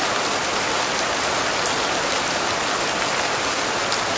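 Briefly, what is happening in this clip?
Steady rain falling, an even hiss with occasional sharper drop ticks standing out from it.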